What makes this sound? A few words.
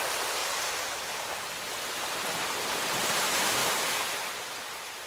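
ocean waves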